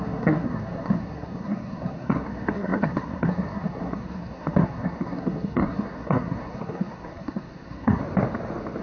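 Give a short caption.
Fireworks display about a mile away: aerial shells bursting in a rapid, continuous barrage of bangs and crackles over a rolling rumble.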